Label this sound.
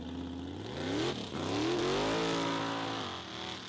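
race car engine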